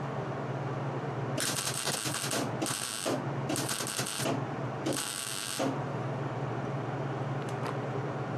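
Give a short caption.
Wire-feed welder laying short stitch welds on a steel baler rail.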